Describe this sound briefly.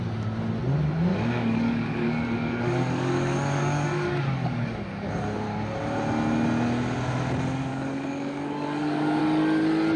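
BMW E30's M50 straight-six engine heard from inside the cabin, revving up through the gears under hard acceleration.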